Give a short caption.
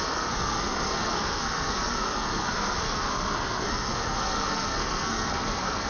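Water pouring in heavy streams from the concrete tubes of a large sculptural fountain and splashing into its pool: a constant, even rushing.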